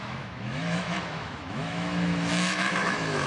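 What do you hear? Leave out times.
Mega truck engine revving hard, its pitch climbing and falling again and again as the throttle is worked around a dirt course, over a steady rushing noise.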